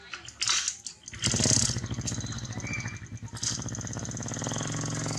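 A small engine running steadily, coming in about one and a half seconds in and staying loud to the end, with a fast even pulse. Before it come a few short rustling scrapes.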